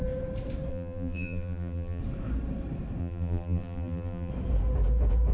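Alstom Citadis 405 tram running, with a steady electric whine over a low rumble that grows louder about four and a half seconds in.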